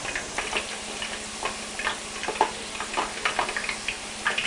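Potato slices deep-frying in hot oil: irregular crackles and pops, several a second, over a faint steady hum.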